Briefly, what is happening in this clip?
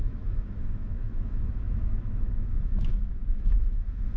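Steady low rumble of a 2020 GMC Sierra pickup's 2.7-litre turbo four-cylinder running, with a few faint clicks.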